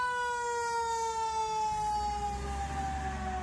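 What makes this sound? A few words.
fire engine siren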